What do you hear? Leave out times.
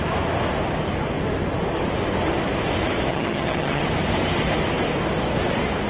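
Steady roar of construction-site machinery with a low hum underneath, unchanging throughout.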